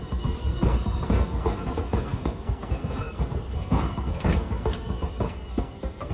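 Hiroden Green Mover LEX low-floor tram rolling past at close range, its wheels knocking again and again over the track switches and crossings above a low rumble. The knocking is heaviest from about half a second in and eases off near the end as the tram moves away.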